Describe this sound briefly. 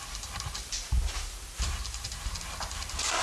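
Footsteps and handling noise from a handheld camera moving through an empty room, with dull low thumps throughout.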